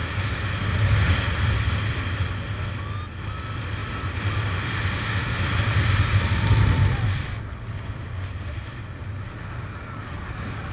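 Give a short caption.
Wind buffeting a camera's microphone during a paraglider flight.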